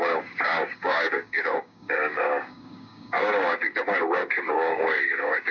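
A man talking in an interview, continuous conversational speech with a brief pause about two and a half seconds in.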